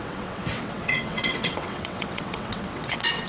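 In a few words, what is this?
cutlery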